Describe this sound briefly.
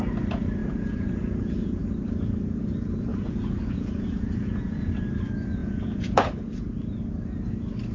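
Boat engine running steadily with a constant drone.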